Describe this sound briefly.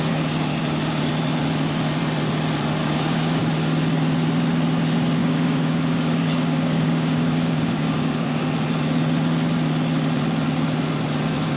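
Diesel engine of a Bell 4206D tractor pulling a Soilmax tile plow, running steadily under load.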